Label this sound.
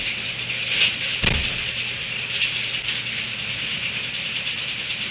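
hay feeder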